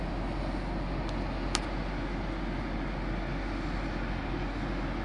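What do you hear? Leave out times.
Steady outdoor background rumble and hiss at a ship terminal quay, with a few faint clicks.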